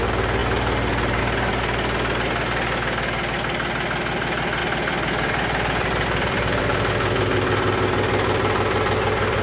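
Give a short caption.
Mahindra 265 DI tractor's three-cylinder diesel engine idling steadily after starting.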